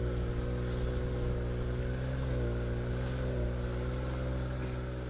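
BMW X5 E53's three-litre petrol inline-six engine running at steady revs under load while the SUV drives through snow. The pitch wavers slightly about two seconds in.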